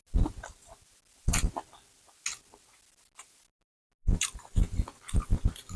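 Person chewing boiled seafood: a few short mouth clicks, a silent pause, then from about four seconds in a quick run of clicks and smacks as a sauce-coated tiger prawn is bitten into.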